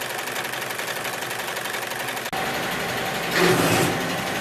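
Multi-needle embroidery machine stitching at a fast, even rhythm. About halfway through it gives way to a sewing workroom, where a sewing machine runs louder twice near the end.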